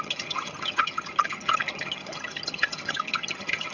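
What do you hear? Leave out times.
Water trickling and dripping in a small patio bowl pond, a steady patter of tiny splashes over a faint low hum.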